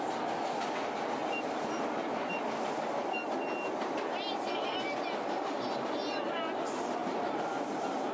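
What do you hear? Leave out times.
Vintage R1/R9-era subway train running through a tunnel, heard from inside the lead car: a loud steady running noise. Scattered short high squeaks come from the hand grab being held.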